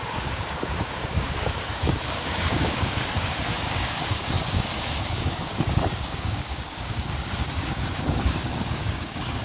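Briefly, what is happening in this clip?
Sea surf breaking and washing over rocks along the shore, with wind buffeting the microphone in gusts.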